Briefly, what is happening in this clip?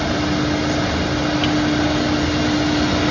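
Four-head CNC mortising machine running, its router spindles giving a steady whine.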